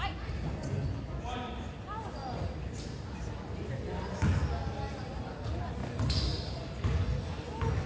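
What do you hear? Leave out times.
A basketball bouncing on a hardwood gym floor: a series of irregularly spaced low thumps as the free-throw shooter dribbles at the line.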